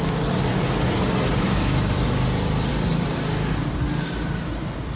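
A steady low hum with a hiss over it, like a motor running in the background, and one short sharp click near the end.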